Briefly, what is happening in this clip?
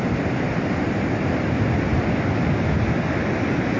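Steady rushing of a fast creek running over stones into the sea, mixed with ocean surf.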